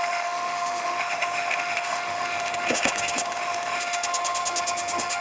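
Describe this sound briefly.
Rubbing, scraping and small knocks of gloved hands and a rag working on a metal fuel oil filter canister, over a steady hum with a clear tone.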